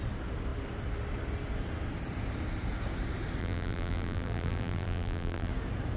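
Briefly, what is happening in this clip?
Busy parking-lot traffic noise.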